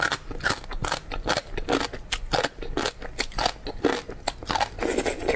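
Slurping and chewing of long strands of gong cai, dried celtuce stem, drawn into the mouth: a rapid, irregular run of short clicks and crackles.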